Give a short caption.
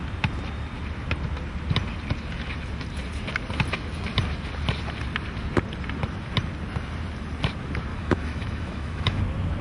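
Football being juggled.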